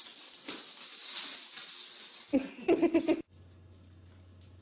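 A small dog barking in a quick run of about five sharp, loud barks, after a stretch of steady hiss. The sound then cuts off suddenly to a low steady hum with faint ticks.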